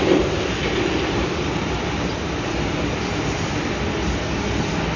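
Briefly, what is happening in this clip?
MTR M-Train electric multiple unit heard from inside the car on the underground Tsuen Wan Line: the steady rumble of wheels and running gear.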